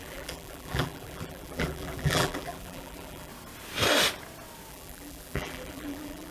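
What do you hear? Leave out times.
Handling noise from a VW RNS510 head unit's metal chassis being worked with a plastic pry tool and moved on a wooden table.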